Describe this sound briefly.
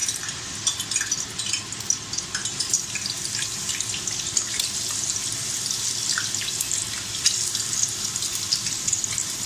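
Thin raw potato slices sizzling in hot oil in a frying pan, a steady hiss with scattered crackles, as more slices are dropped in.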